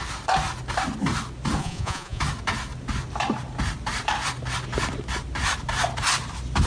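Wide flat paintbrush scrubbing back and forth over a stretched canvas, blending wet acrylic paint: a run of short scratchy strokes, about two a second, the loudest a little after six seconds in.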